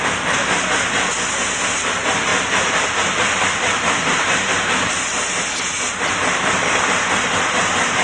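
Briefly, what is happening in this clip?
Cab sound of a K-36 narrow-gauge 2-8-2 steam locomotive working a heavy tonnage train: a continuous rush of steam and exhaust with a fast, even beat, and the clatter of the wheels on the rails.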